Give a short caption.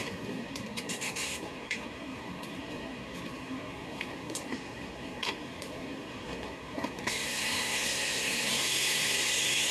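Electric drill drilling into the aluminium bell housing.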